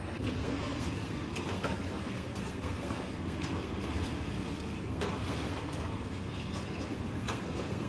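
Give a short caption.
Forging-shop noise: flywheel-driven mechanical power presses running, with many sharp metal clanks over a steady low rumble.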